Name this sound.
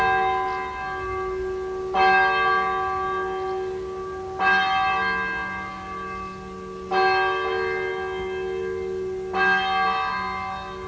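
church bell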